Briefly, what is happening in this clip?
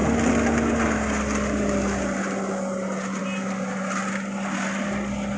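Engine of a self-loading concrete mixer running steadily under load while the machine scoops and lifts a bucket of aggregate.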